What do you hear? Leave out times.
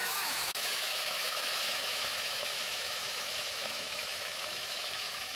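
Fish pieces sizzling as they deep-fry in hot oil in a wok over a wood fire.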